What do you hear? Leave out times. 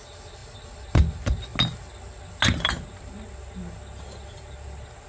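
Several sharp clinks and knocks of hard objects striking one another.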